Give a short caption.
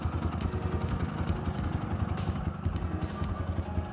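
Rusi Classic 250 motorcycle engine idling with a rapid, even pulse.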